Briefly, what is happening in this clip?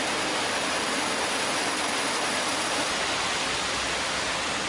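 Stream water rushing over rocks in a small cascade below a footbridge.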